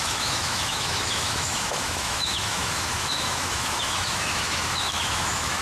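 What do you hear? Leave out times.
Birds chirping, with scattered short calls over a quiet background.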